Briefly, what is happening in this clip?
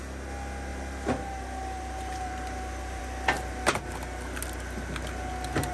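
Firewood processor running: a steady engine drone with a hydraulic tone that dips in pitch and recovers several times as the machine takes load.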